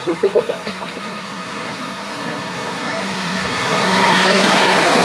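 A motor vehicle approaching: its engine and road noise grow steadily louder from about two seconds in and stay loud, over a steady low hum.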